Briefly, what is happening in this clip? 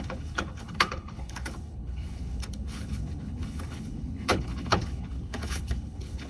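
Scattered metal clanks and clicks as a Honda Civic's upper radiator support is handled and fitted back into place.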